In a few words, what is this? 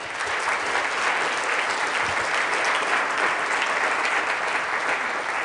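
applause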